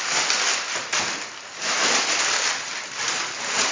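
Crumpled brown packing paper rustling and crinkling as it is pulled out of a cardboard box, in several spells with short pauses between.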